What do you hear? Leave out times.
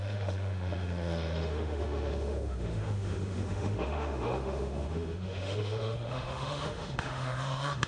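Renault Clio R3 rally car's engine revving hard as it accelerates past close by, its pitch rising and falling through quick gear changes.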